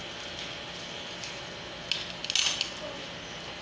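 A quick cluster of small sharp metallic clicks and rattles about one and a half seconds in: steel dental hand instruments (mouth mirror and probe) clinking against each other or the tray, over a steady faint hiss.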